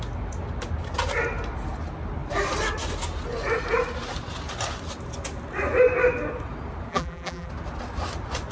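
Four short animal calls, the loudest about six seconds in, over light clicks and knocks of plastic nursery pots being set into a plastic flat.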